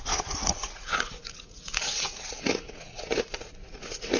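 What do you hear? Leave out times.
Crushed ice being chewed close to the microphone: a dense, rapid run of crisp crunches.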